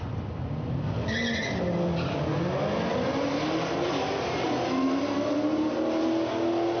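Hyundai Tiburon launching off a drag-strip start line: a brief high-pitched tyre squeal about a second in, then the engine accelerating hard through the gears, its pitch climbing and dropping back at each shift before a last long climb.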